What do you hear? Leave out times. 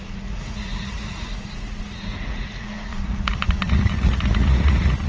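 Motor watercraft's engine running steadily at cruising speed with a constant droning note over the rush of water and wind.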